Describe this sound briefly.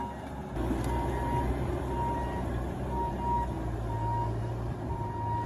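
Bobcat T650 compact track loader's diesel engine running, with its backup alarm beeping steadily at a regular pace.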